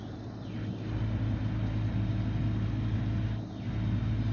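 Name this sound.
tow truck engine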